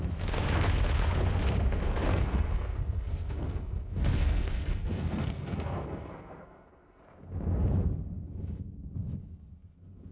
Soundscapes > Nature
It didn't follow the prompt but I kept the sound.) • Audacity → View → Toolbars → Device Toolbar • select the Audio Host (Windows WASAPI) • choose the correct recording device (Loopback Option) For example, you might see: "Speakers (Realtek High Definition Audio) (loopback)" The sounds are carefully selected and remixed on WaveLab 11. The sound is semicorrupt because it misses the high frequencies at the beginning of each roar subsection. WaveLab 6 has a good harmonization tool for future edits.
dirt, earthshifting, shift, terrain, displacement, rocks, groundshift, tectonic, landslide, ground-shattering, avalanche, stone, upheaval, quake, descent, tumble, cascade, rupture, falling, stones, crumble, cascading, soil